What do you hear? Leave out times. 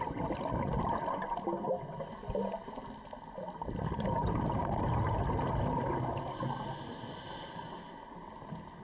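Scuba diver breathing through a regulator.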